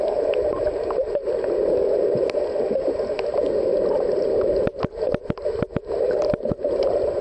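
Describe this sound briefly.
Muffled underwater noise heard through a camera's waterproof housing.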